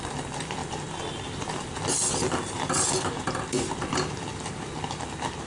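Metal kitchen utensil scraping and clinking against a cooking pot: two short scrapes around the middle and a sharp clink just after, over a low steady background.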